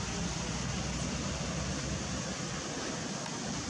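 Steady outdoor rushing noise, like wind on the microphone, with one faint click about three and a half seconds in.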